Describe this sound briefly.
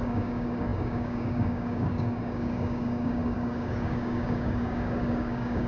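Hakodate City tram running, heard from inside the car: a steady rumble and hum.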